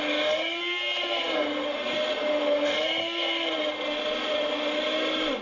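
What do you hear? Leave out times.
Oster 250-watt immersion (stick) blender whipping raw eggs in a plastic measuring cup.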